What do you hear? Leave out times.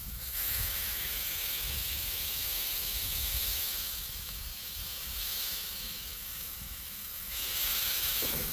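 Ground beef sizzling on a hot griddle plate on a gas grill, smashburgers being cooked. The hiss is steady, swells louder in several stretches and has three brief knocks along the way.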